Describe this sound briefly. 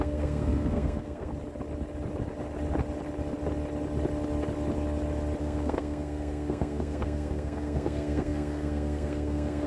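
Speedboat engine running steadily at cruising speed, with the rush of the hull through the water.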